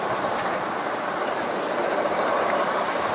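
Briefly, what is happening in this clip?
Volvo tracked excavator's diesel engine and hydraulics running steadily while its demolition grapple works, with a few scattered knocks.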